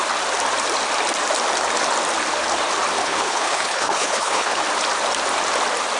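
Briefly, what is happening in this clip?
A faint, steady hiss.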